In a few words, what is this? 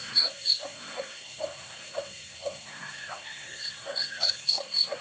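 duckling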